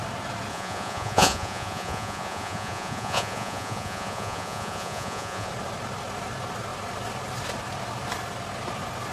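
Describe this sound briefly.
A steady mechanical hum.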